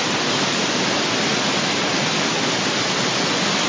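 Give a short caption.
Steady rush of whitewater from a creek and waterfall, an even hiss that does not change.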